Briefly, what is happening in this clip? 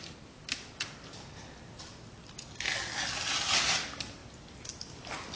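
Membrane being pulled and peeled off the back of a raw rack of baby back ribs by hand.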